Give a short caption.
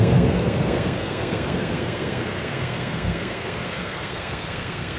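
Steady rain falling during a thunderstorm.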